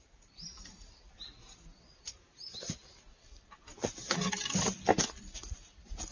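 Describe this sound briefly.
Small birds chirping faintly, with scattered light knocks and a brief scraping rustle as the log is handled and walked around in the sawdust.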